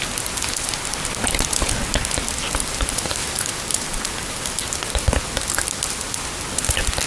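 Bonfire crackling: irregular snaps and pops over a faint hiss, with louder clusters of pops about a second and a half and five seconds in.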